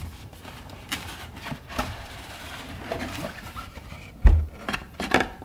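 Cardboard box being opened by hand: faint rubbing and scraping of the cardboard flaps, with a low thump about three-quarters of the way in and a couple of brushing sounds just after it.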